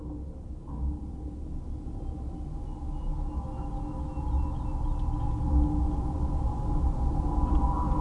Florac, France - Antenna drones
This is a very big antenna, supported by cables. This is the invisible drone sounds of the wind, recorded with contact microphones.
Used : Audiatalia contact miscrophones used mono on a cable.
29 April 2016